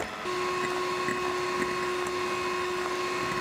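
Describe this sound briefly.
Electric hand mixer beating egg whites and sugar in a glass bowl.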